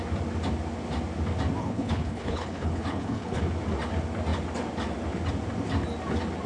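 High-school marching drumline of snares, tenor drums and bass drums playing a cadence, sharp stick hits about twice a second over a steady low rumble and crowd noise.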